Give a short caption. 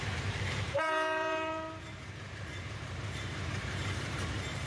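Several diesel freight locomotives running under power as they approach and pass: a steady low engine drone with wheel noise over the rails.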